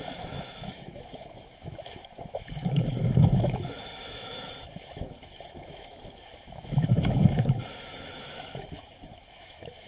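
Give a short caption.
A bubbling, gurgling rush of water heard through a submerged camera beside a boat hull.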